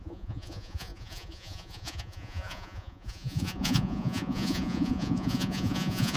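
Aluminum foil crinkling and crackling as it is peeled back off a foil pan, with a low rumble coming in a little under three and a half seconds in.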